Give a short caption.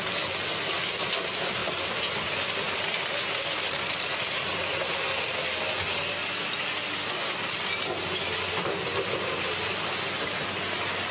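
Red Giant VB 950 DK shredder running under load as it crushes and tears a car body: a loud, steady grinding and crunching of metal over the low hum of machinery.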